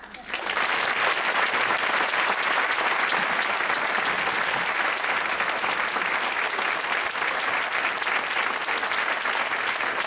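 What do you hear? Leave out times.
Audience applause for a school concert band.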